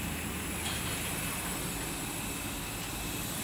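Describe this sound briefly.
Steady roar of aircraft jet turbines on an airport apron, with a thin high whine held on top.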